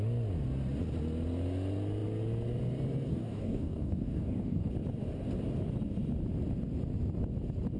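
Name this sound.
motorcycle engine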